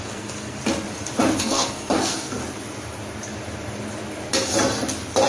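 A metal ladle clinks and scrapes against a steel plate and cooking pan as fried onions, raw mango and bitter gourd are scooped out and dropped onto the plate. There are about five sharp clinks, three in the first half and two near the end.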